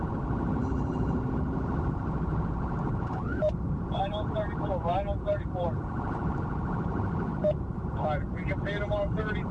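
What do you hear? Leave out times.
Police car siren sounding throughout, breaking into fast warbling yelps a few times, over constant road noise from a pursuing cruiser.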